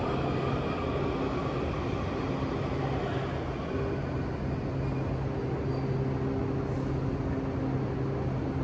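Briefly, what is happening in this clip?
Kawasaki 7000-series Metrorail subway train pulling into an underground station and braking. Its traction motors whine in several tones that fall in pitch as it slows, over the rumble of the train.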